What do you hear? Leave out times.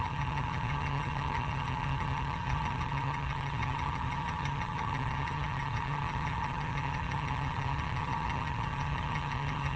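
Magni M-22 Voyager gyroplane's engine and pusher propeller running steadily, heard from on board.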